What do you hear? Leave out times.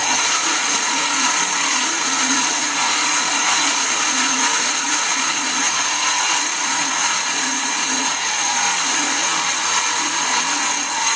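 Small 775 DC motor power spindle running steadily as its drill bit bores into a metal plate, powered at 16 volts from a variable supply.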